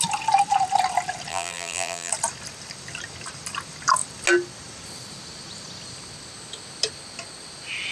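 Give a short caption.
Metal clicks and clinks as an aluminium canteen's cap is unscrewed.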